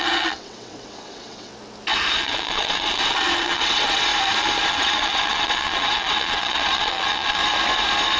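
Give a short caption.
Small Lego electric motor and its gearing running steadily, with a whine that sinks slowly in pitch.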